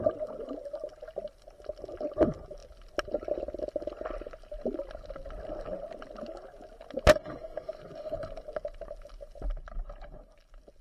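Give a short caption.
Muffled underwater sound picked up by a submerged camera: a steady watery hum, broken by sharp knocks now and then.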